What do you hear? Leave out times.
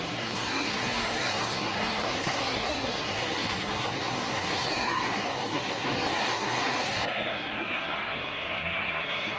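Shadow microlight's two-stroke engine and propeller droning in flight.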